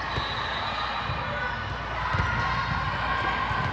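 A ball thumping a few times on a gym floor, over steady crowd chatter.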